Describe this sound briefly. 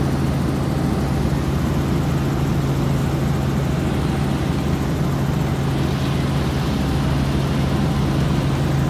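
Helicopter in steady flight: a loud, unbroken drone of engine and rotors with a constant low hum.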